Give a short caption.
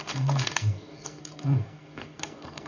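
Close-up eating sounds of a man eating nasi kuning.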